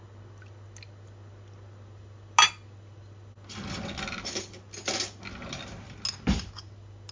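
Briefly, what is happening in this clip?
A metal spoon and seasoning bottles clinking against a glass baking dish as sauces are measured out.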